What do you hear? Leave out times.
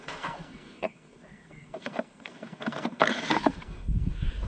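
Knocks and clatter of tools being loaded into a steel excavator bucket, a battery chainsaw laid in among petrol chainsaws and plastic fuel cans.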